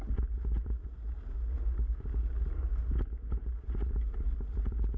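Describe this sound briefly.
Wind buffeting the microphone of a camera on a mountain bike ridden along a rough, leaf-covered dirt trail, with the bike rattling and knocking over bumps.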